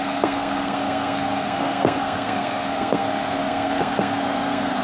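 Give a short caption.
Steady electrical hum with several fixed pitches.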